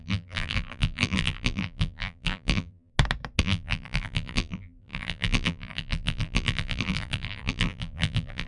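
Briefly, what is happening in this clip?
Fast, continuous typing on an Ajazz AK820 Pro mechanical keyboard with Ajazz Flying Fish linear switches and DS PBT Cherry keycaps: a dense run of keystrokes, broken by a few brief pauses.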